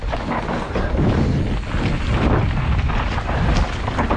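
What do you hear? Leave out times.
Wind rushing over the microphone of a camera riding a fast mountain-bike descent.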